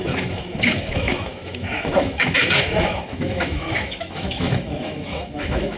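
Two grapplers wrestling on a foam mat: heavy breathing and grunting with bodies scuffing and shifting on the mat, loudest about two and a half seconds in.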